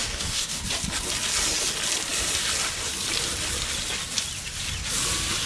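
Steady hiss of water spraying from a hose onto a boat's hull, with faint irregular patter.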